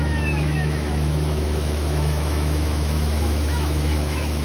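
Tour boat's motor running with a steady low hum, over rushing water; near the end a waterfall pours and splashes right beside the boat.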